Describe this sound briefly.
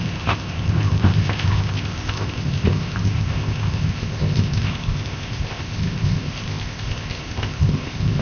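Wind rumbling on the microphone and water lapping against the hull of a small boat drifting on open water. The rumble is steady throughout.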